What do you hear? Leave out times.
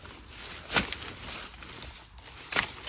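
Long-handled digging tool chopping at the ground among dense grass and bamboo.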